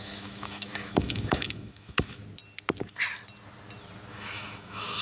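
Sharp clinking knocks of a small plastic-and-metal fidget spinner against asphalt: three loud strikes within about a second, then a lighter knock.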